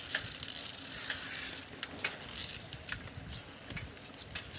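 Bicycle riding on a paved road: low tyre and wind rumble with scattered rattling clicks, over short high chirps that repeat two or three times a second.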